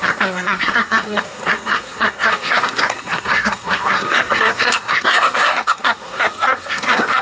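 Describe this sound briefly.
A flock of domestic ducks quacking over and over in quick succession, with many calls overlapping.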